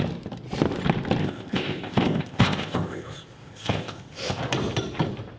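Steering shaft and column being worked into a UTV's frame by hand: a string of knocks, taps and metal clinks as the parts bump against the chassis and brackets, dying down near the end.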